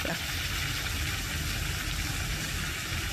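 Steady outdoor background noise: a low, fluctuating rumble with an even hiss over it, and no distinct events.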